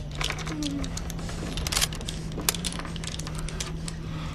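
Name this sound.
gun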